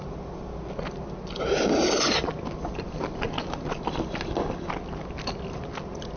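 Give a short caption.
Close-miked eating of spicy kalguksu noodle soup.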